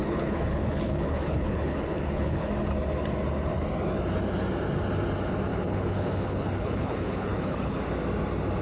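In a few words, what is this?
ship engine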